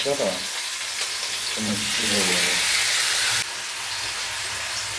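Marinated chicken pieces sizzling in hot oil in a cast-iron tawa, a steady frying hiss. About two seconds in, the sizzle turns louder and brighter for a second and a half, then drops back abruptly.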